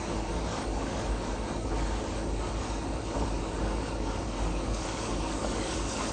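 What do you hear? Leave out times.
Sewer vacuum truck running, its suction hose drawing sludge from a manhole as a steady low rumble with a rushing suction noise.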